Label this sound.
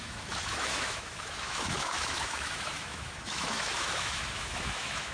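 waves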